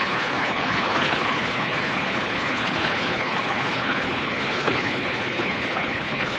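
Steady water noise in a swimming pool, with a few faint small splashes, as a swimmer practises bobbing: exhaling bubbles with her mouth in the water and coming up for quick sips of air.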